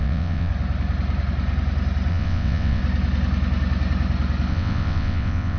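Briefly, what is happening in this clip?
Harley-Davidson Tri Glide trike's Milwaukee-Eight 107 V-twin engine idling steadily.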